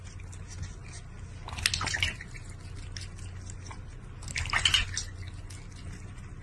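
Water dripping and splashing in a stainless steel bowl as a duck dabbles its bill in it and a cat laps from it. There are two louder bursts of splashing, about one and a half seconds in and about four and a half seconds in.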